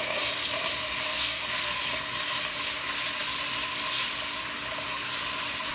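Oil and spices sizzling steadily in a non-stick wok while a ladle stirs a spoonful of curd into them. Two light knocks, one right at the start and one near the end.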